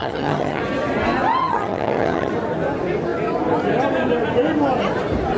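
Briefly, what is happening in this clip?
Crowd of many people talking at once, overlapping chatter at a steady level with no single voice standing out.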